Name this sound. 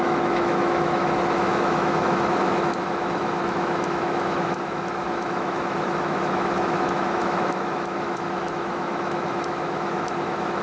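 drilling rig engine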